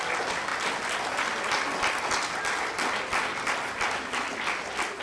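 Audience applauding: many hands clapping at once, loud and steady.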